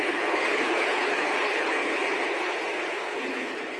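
Dense crowd applause, even and steady, fading out near the end.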